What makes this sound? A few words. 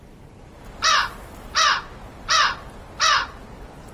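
crow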